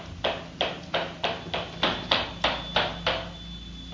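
A run of quick scratchy strokes, about three a second, from thread being pulled and wound around a coir-covered foam ball; they stop near the end.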